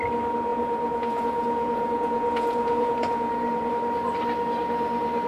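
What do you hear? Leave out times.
A steady hum with a constant whine running under it, and a few faint taps and squeaks of a dry-erase marker writing on a whiteboard.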